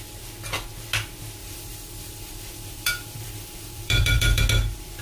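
A cooking utensil clinking against a pan: a few single light clinks, then about six quick ringing taps near the end, as if knocking food off the utensil on the pan's rim.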